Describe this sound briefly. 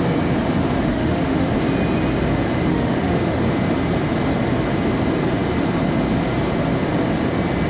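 Long Island Rail Road M-7 electric multiple-unit train standing at a station platform with its doors open, its equipment running with a steady, even rush of noise.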